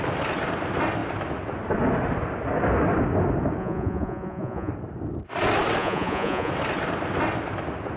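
Loud thunder rumbling on after a clap. About five and a half seconds in, a new thunderclap starts with a sharp crack and rolls into another long rumble.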